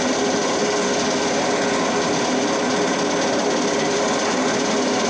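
Grape destemmer and sorting line running, a steady, dense mechanical rattle with a constant hum as grape clusters are fed through.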